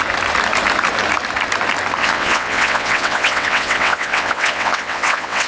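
Crowd applauding: many people clapping hands in a steady, dense patter.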